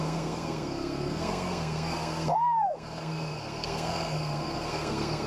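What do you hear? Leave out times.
Four-wheeler (ATV) engine running under a rider, its note rising and falling as the throttle is opened and eased off.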